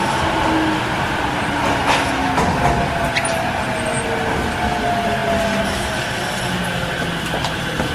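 Tokyo Metro Series 05N train with a Mitsubishi IGBT-VVVF (IPM) inverter: the motor whine slides slowly down in pitch as the train loses speed, over steady wheel and rail running noise, with a couple of sharp clicks.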